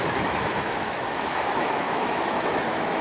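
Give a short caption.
An Indian Railways express train sounds its horn in a long multi-tone honk.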